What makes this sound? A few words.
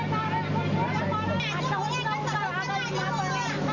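crowd voices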